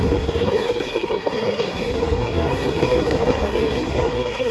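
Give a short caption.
Empty railway tank cars of a long oil train rolling past close by: a steady rumble of steel wheels on the rails, with a continuous high whine of wheels squealing over it.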